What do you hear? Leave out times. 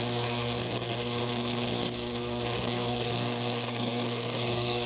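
High-voltage electric arc from a metal needle electrode burning into a pumpkin's flesh: a steady, loud electrical buzz with a hiss over it.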